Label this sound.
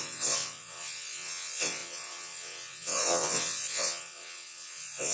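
stirring pan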